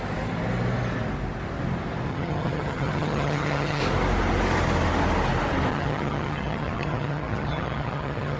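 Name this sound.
traffic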